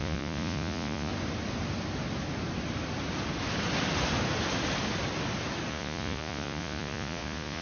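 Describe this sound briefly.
Ocean surf washing in and out around shoreline rocks: a steady rushing hiss of water, with louder swells as waves break.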